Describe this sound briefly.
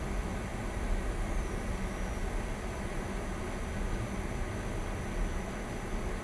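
Car engine and tyre noise on a snow-packed road, heard from inside the cabin.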